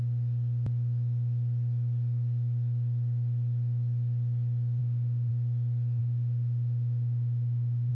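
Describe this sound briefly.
A steady low hum with a stack of overtones above it, unchanging in pitch and level.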